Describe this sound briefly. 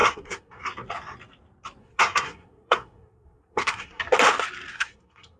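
Workshop handling noises: an irregular clatter and scraping of small hard parts and tools being picked up and set down, in short bursts with brief silences between.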